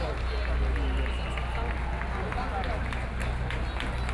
Executive Yuan, Taipei City - occupied the Executive Yuan
Student activism, Walking through the site in protest, People and students occupied the Executive Yuan
The police are strongly expelled student